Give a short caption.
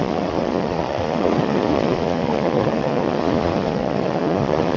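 Steady loud rush of whitewater from a swollen mountain stream flowing over rocks, heard from right in the current.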